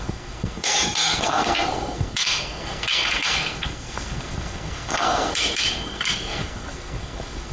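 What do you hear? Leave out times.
Click-type torque wrench ratcheting on main bearing cap bolts as they are drawn down to 40 foot-pounds, heard as about five short bursts of sharp metallic clicks with pauses between them.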